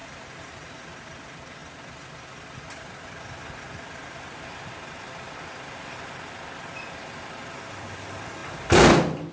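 Dump truck's diesel engine idling steadily with its bed tipped up after unloading sand. About a second before the end, a loud sudden burst of noise rises well above the engine and fades within half a second.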